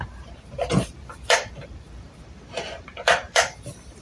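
A few sharp plastic clicks and taps from a twin-head emergency light fixture being handled: a single click about one and a half seconds in, then two close together near the end.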